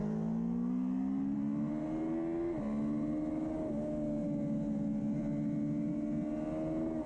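BMW S1000R's inline-four engine accelerating hard on a race track, its pitch climbing through the revs. It drops sharply at an upshift about two and a half seconds in, climbs again, and drops at a second upshift near the end.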